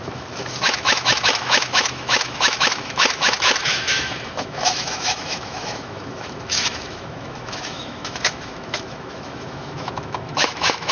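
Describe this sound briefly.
G&G GR16 electric airsoft rifle firing: strings of quick single shots.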